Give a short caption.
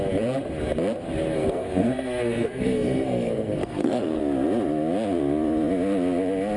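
1983 Honda CR480 two-stroke single-cylinder motocross engine revving hard under load, its pitch climbing and dropping again and again as the throttle opens and closes.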